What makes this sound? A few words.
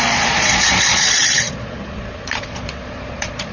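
spinning top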